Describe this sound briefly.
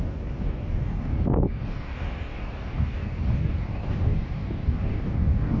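Wind buffeting the microphone with a heavy, uneven rumble, over small waves washing onto a pebble beach.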